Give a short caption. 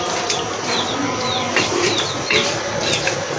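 A wooden spatula stirs chicken curry in a nonstick pan, with a few sharp taps against the pan. Throughout, a small bird chirps repeatedly in the background with short, high, quick notes.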